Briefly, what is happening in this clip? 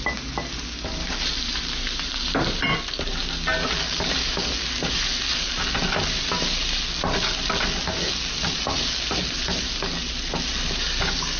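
Sliced onion and ginger sizzling in hot oil in a wide metal pan, with a wooden spatula scraping and tapping against the pan as they are stirred.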